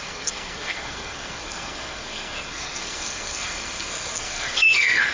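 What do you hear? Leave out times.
Black francolin calling.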